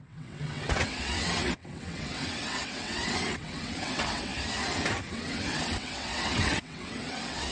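Car engine revving and accelerating in runs of one to two seconds, each building up and then cutting off abruptly.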